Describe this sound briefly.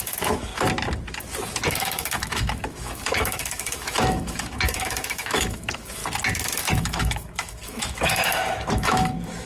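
Ratchet working a stubborn bolt loose on a car's front brake caliper: bursts of rapid clicking, metal-on-metal knocks.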